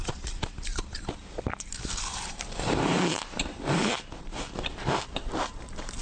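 Close-miked biting and chewing of ice coated in matcha powder: a quick run of crisp crunches, thickest between about one and a half and three and a half seconds in.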